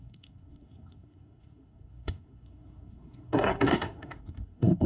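Small fly-tying scissors snipping off excess CDC feather: a single sharp snip about one and a half seconds in, then a quick cluster of snips and two more sharp snips near the end.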